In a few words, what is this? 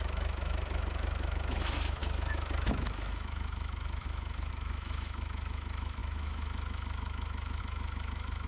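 tractor engine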